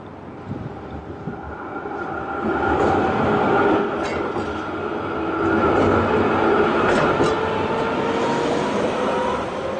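Adtranz Class R3 low-floor tram passing close by on street track. Its electric drive gives a whine that glides in pitch, and the wheels give a few sharp clicks. The sound swells to a peak in the middle and fades, and a car passes near the end.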